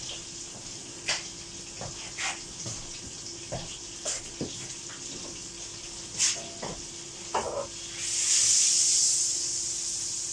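Scattered light clicks and knocks of kitchen handling, then, about eight seconds in, butter suddenly starts sizzling in a hot frying pan, the hiss slowly fading.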